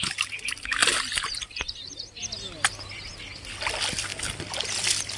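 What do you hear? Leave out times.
A hooked fish splashing and thrashing at the water's surface while being played on a fishing rod, in repeated short bursts.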